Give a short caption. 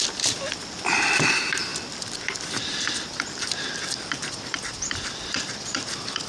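Hand screwdriver backing a wood screw out of two clamped-together wooden boards: a run of irregular sharp clicks and small creaks as the screw turns.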